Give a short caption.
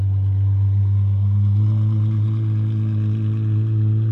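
Apollo Intensa Emozione's 6.3-litre naturally aspirated V12 idling.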